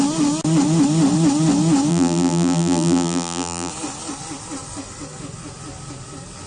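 Portable bottle mini blender's motor running with a loud, rapidly wavering whine as it blends beaten eggs, then stuttering and dropping away about three seconds in.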